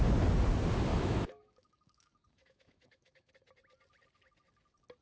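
A large ocean wave breaking loudly in the surf, cut off abruptly about one and a half seconds in. Faint insect-like chirping and ticking follows.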